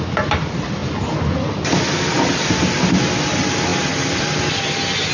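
A brush scrubbing a motor rotor in a metal tray, with two sharp clicks early on; about two seconds in it gives way abruptly to a steady, louder hiss of unclear source that runs on.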